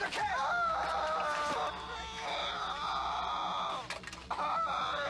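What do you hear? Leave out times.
A person screaming in long, high-pitched, wavering cries, one after another.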